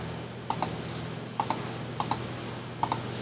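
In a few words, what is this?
computer mouse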